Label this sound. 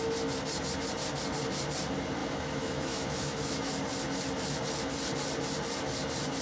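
sandpaper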